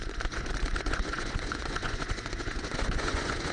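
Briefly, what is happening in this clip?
Go-kart engine running hard on track, its note swelling and dropping away several times as the throttle is opened and lifted through the corners.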